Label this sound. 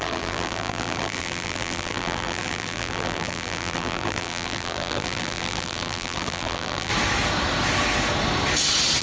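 moulding machine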